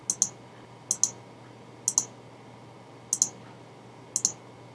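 Computer mouse button clicked five times, about a second apart, each a quick press-and-release pair of ticks, while removing conditional formatting rules in a spreadsheet.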